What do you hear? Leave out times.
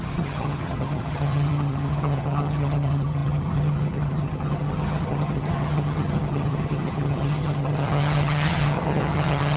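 A boat's engine running as the boat crosses rough, choppy water, with heavy wind buffeting the microphone.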